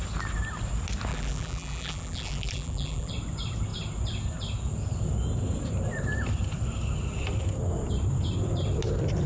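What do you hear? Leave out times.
Outdoor insect and bird ambience: a steady high insect drone.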